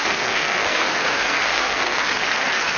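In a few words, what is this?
audience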